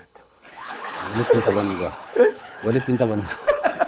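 Chuckling and laughter mixed with a few spoken words, starting about a second in, with a few sharp clicks shortly before the end.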